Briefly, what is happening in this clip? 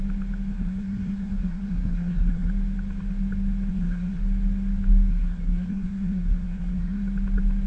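Cockpit noise of an Airbus A320 taxiing: a steady droning hum with an uneven low rumble from the engines at idle and the aircraft rolling over the concrete.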